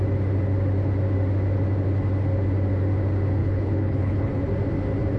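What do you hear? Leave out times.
Diamond DA42 twin-engine propeller aircraft in flight, heard from inside the cockpit: a loud, steady drone of both engines and propellers at constant power, with an even high whine over it.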